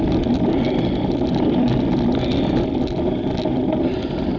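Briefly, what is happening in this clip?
Road bicycle riding noise heard through a camera mounted on the bike: a steady rumble of tyres and drivetrain.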